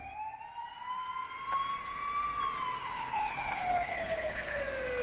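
Police car siren wailing: its pitch rises slowly for about two and a half seconds, falls slowly until near the end, then begins to rise again.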